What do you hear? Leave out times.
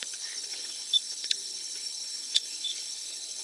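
Steady high-pitched insect chorus of the rainforest, with scattered sharp clicks and taps throughout.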